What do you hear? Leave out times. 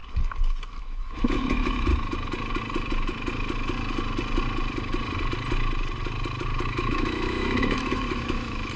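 2020 KTM 300 XC-W TPI's single-cylinder two-stroke engine running at low revs while trail riding, with some clatter from the bike.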